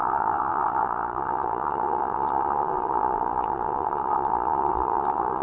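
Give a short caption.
Steady muffled rushing noise of shallow seawater picked up by a camera underwater.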